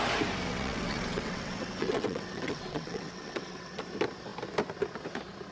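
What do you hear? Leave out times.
Hands working the plastic air filter housing of an Audi A5 and lifting out the old cylindrical air filter.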